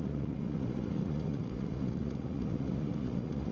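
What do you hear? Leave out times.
Airbus A319-100 jet engines at takeoff power, heard from inside the cabin near the rear, a loud steady noise as the airliner rolls down the runway and lifts off.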